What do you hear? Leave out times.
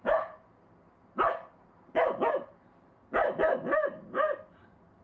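Bedlington terrier puppy barking over and over, in single barks and quick runs of two to four, wary of a small snowman.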